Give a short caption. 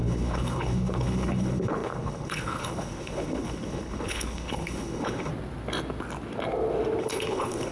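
Close-miked biting and chewing of cheese pizza with a crisp, browned crust: repeated crunches and wet mouth clicks.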